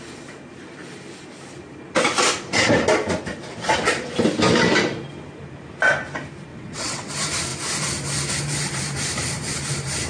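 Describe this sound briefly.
Steel utensils being scrubbed by hand at a kitchen sink, under a thin stream of tap water.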